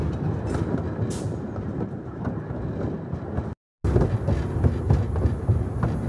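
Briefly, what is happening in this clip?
A 12¼-inch-gauge miniature steam train running on its track, heard from a carriage.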